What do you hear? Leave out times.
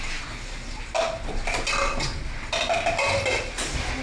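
Hard plastic cups being picked up, flipped and set down on a wooden table and board: a string of sharp, irregular clacks and taps.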